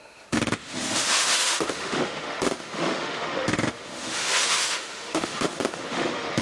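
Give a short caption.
XP4455 'Unplugged' firework going off.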